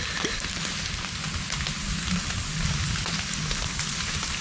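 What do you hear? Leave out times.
Small wood campfire crackling faintly over a steady soft hiss, with a handful of sharp pops scattered through.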